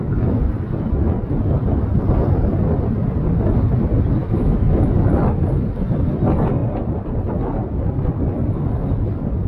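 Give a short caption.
Wind buffeting the microphone over steady road noise from a car driving along a city road, a dense low rumble throughout.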